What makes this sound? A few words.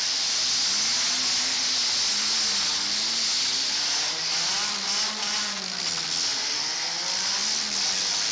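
car engine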